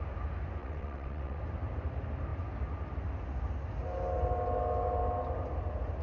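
Approaching BNSF freight train's diesel locomotives with a steady low rumble, and one blast of the lead locomotive's multi-chime air horn about three and a half seconds in, lasting about a second and a half.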